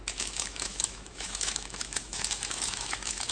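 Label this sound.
paper wrapper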